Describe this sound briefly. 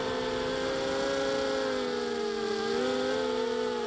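FPV racing quadcopter's four Emax 2280kv brushless motors spinning 5030 props: a steady buzzing whine whose pitch sags, wobbles and climbs back with the throttle changes of the flight.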